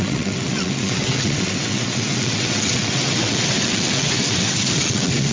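Diesel engines of a John Deere 5310 tractor dozer and a tipper truck running steadily while the truck's raised body tips out dirt. A brief hiss rises twice over the engine sound, about a second in and near the end.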